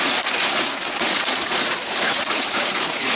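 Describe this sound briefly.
Black plastic silage tube bag crinkling and rustling in an irregular run of crackles as the chopped Sugar Graze forage inside is pressed down and the plastic is gathered by hand.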